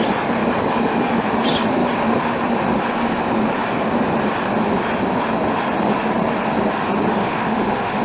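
Canister-top backpacking stove on a green propane cylinder burning under a pot, a steady roaring hiss.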